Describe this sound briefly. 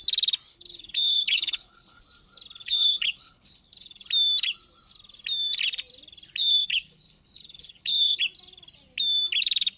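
Female prenjak calling loudly.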